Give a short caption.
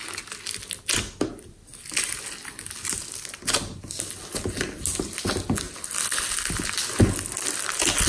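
Hands pressing and kneading glossy slime packed with foam beads.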